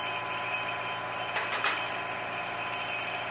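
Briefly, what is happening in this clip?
Steady running hum of a bottling line's turntables and conveyor, with a few sharp clinks of glass bottles being handled on the steel turntable.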